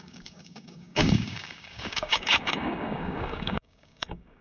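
A shotgun shot about a second in, with a long echo trailing after it, followed by several quick, sharper cracks a second later. The sound cuts off suddenly, and one sharp click comes near the end.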